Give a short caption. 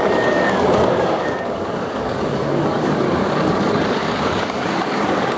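7mm-gauge model train, a long rake of coaches, running past close by: a steady rushing rumble of wheels on the rails with light clicking.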